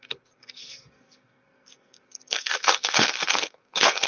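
Hockey trading cards being handled: a few light clicks, then about a second of quick scratchy flicking as cards slide against one another, and another burst near the end.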